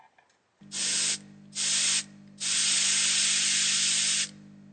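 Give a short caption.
GAAHLERI Swallowtail trigger-type airbrush blowing air through its nozzle.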